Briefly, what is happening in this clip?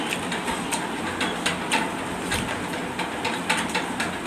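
Close-up eating sounds: a hand squishing and scooping watery fermented rice, and wet chewing with irregular mouth clicks and smacks, over a steady background hiss.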